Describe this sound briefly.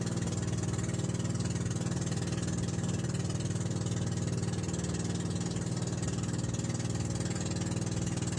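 Engine of a motorised outrigger boat running steadily underway, a constant low drone that holds the same pitch and level throughout, with water and wind hiss over it.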